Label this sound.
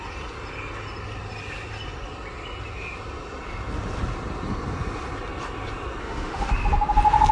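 drone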